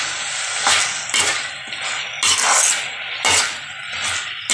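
Perforated metal spatula scraping and knocking against a metal kadai while an onion-tomato masala is stirred and sautéed, with a faint sizzle of frying underneath. The strokes come about once a second, unevenly.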